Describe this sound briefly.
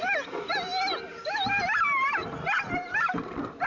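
Several sled dogs yelping and howling together in high, wavering, overlapping cries.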